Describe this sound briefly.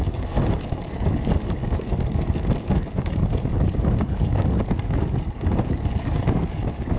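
Homemade electric go-kart on hoverboard hub-motor wheels rolling over a rough dirt and gravel track: a steady low rumble with continual rattling and knocks from the wheels and frame, and wind on the microphone.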